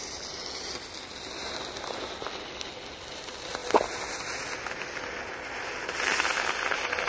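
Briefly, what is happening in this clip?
Weco gold rain firework fountain burning and spraying sparks with a soft hiss and crackle.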